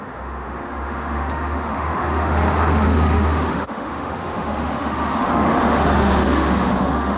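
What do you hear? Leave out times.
A run of short roadside recordings of cars driving past and pulling away, cut one after another. Each engine note swells up and fades.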